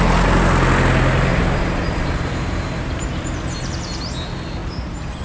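Outdoor ambience: a steady wash of distant traffic with small birds chirping a few times in the second half. A low hum fades out over the first second or two.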